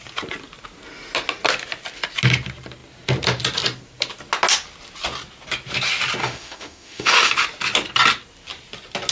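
Irregular plastic clicks and knocks as G.Skill Ripjaws V DDR4 memory sticks are pressed down into a motherboard's DIMM slots and the slot latches handled, with a few duller thuds among the clicks.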